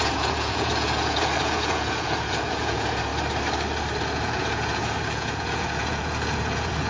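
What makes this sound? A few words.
tractor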